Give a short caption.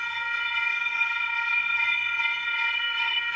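Railroad crossing warning bell switching on suddenly and ringing steadily, with rapid, evenly repeated strikes.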